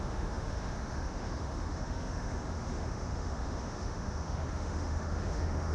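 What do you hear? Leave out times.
Outdoor ambience with a steady low rumble.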